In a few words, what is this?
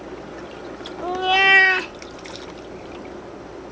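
child voice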